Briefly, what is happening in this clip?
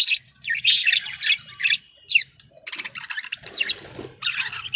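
Several budgerigars chirping and chattering in quick bursts of high notes, with short pauses between bursts.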